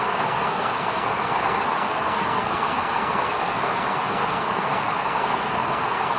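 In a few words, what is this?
river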